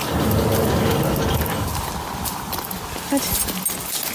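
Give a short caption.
A child's rubber-booted footsteps clicking on paving stones.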